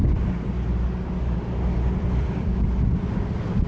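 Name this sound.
wind and sea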